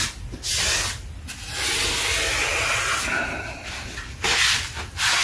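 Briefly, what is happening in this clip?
Blue shop towel rubbing over the face of an MGB flywheel, a faint scrubbing in several spells with short pauses between them.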